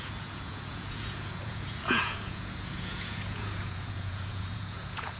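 Fishing reel being cranked steadily, a low whir, as a small chain pickerel is reeled in toward the kayak.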